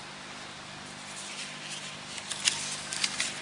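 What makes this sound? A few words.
paper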